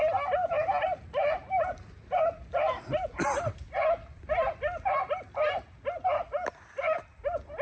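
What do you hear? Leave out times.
Rabbit hounds baying on the trail of a running rabbit.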